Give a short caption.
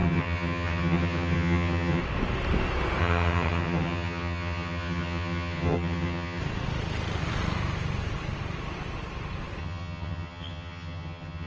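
Motorcycle engine running steadily with road and wind rumble while riding through city traffic.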